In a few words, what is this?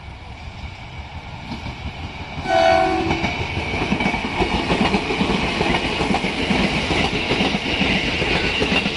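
electric train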